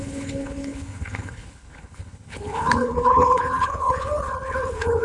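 A voice reciting the Quran (mengaji) in long, slowly winding chanted notes. One held phrase fades out about a second in, and after a short pause a new, louder phrase begins about two seconds in, over a low steady rumble.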